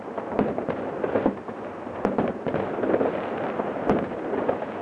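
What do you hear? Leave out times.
Many fireworks and firecrackers going off at once: a continuous crackling din with sharp bangs and cracks all through.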